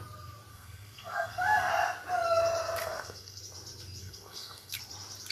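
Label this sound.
rooster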